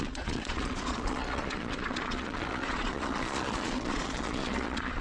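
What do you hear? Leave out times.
Mountain bike descending a rocky trail: tyres rolling and crunching over dirt and rock, with the bike rattling and many short knocks as it hits rocks, over a steady rumble of wind on the microphone.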